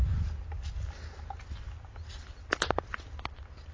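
Dry leaf litter crackling underfoot, a short cluster of sharp crunches about three seconds in, over a low rumble of wind on the microphone.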